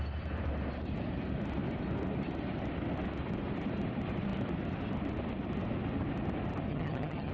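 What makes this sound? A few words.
freight train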